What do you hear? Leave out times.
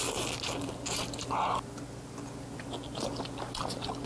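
Close-up eating sounds of a person eating steamed snow crab: meat sucked from the legs, shells cracking and crunching, and chewing, with scattered sharp clicks.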